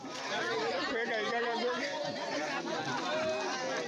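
Many children's voices talking and calling out at once, an excited babble.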